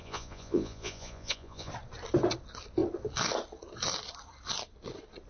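Close-miked eating: irregular crunching bites and chewing of crispy food, loudest from about halfway through.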